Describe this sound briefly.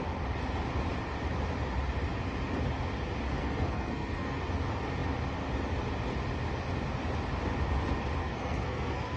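Seibu 2000 series electric train running steadily along straight track, a continuous low rumble of wheels on rail heard from inside the front cab.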